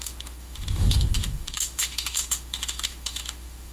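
Typing on a computer keyboard: a faint, irregular run of keystrokes as a name is typed in.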